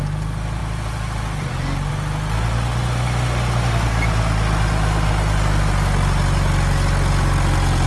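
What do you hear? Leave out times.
Komatsu D31P crawler bulldozer's diesel engine running steadily.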